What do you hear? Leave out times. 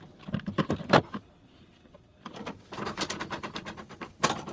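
Wooden boards and metal parallel clamps being handled and tightened during a glue-up.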